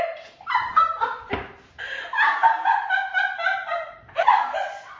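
Two women laughing hard in short, high-pitched bursts and squeals.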